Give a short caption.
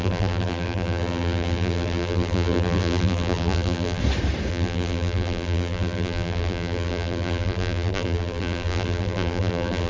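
Freight train cars (tank cars, gondolas and covered hoppers) rolling past close by: a steady heavy rumble of steel wheels with clickety-clack over the rail joints. A thin, steady high tone runs through it.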